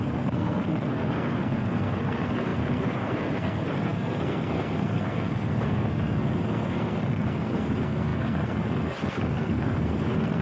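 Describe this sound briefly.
Công nông farm truck's diesel engine running steadily under way on a test drive.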